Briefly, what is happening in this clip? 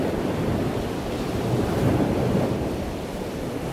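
Ocean waves washing.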